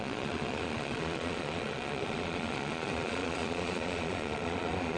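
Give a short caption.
Intercity passenger train hauled by the EU160 electric locomotive (a Newag Griffin) running past on the track.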